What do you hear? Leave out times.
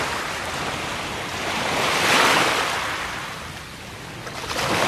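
Sea waves breaking on a beach.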